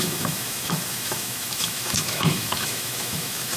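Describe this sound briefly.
Light, irregular clicks and taps of small metal parts: a lathe apron's clutch assembly and gear being worked by hand onto their shaft beside the worm.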